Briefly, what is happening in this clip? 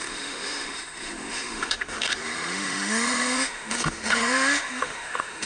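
Fantic 50 Scuderia's 50 cc two-stroke engine revving up and down again and again while ridden over rough dirt trail, with sharp knocks and clatter from the bumps.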